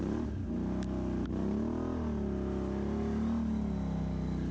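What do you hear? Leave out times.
ATV V-twin engine with an aftermarket exhaust running under way.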